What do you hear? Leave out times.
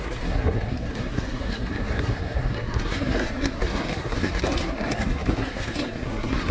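Mountain bike rolling down a dirt trail, with its tyres running over the ground and many short rattles and knocks from the bike, and wind buffeting the microphone.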